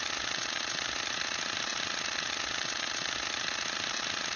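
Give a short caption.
Canon EOS-1D X Mark II DSLR firing a continuous high-speed burst: its mirror and shutter clatter in a rapid, unbroken run of clicks at a steady rate.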